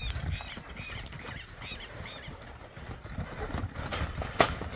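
Horses' hooves on soft corral dirt as the horses trot alongside a calf, an uneven run of low footfalls. A string of repeated high chirping notes, about two a second, is heard in the first half, and a sharp knock comes near the end.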